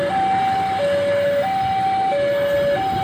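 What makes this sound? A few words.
level crossing alarm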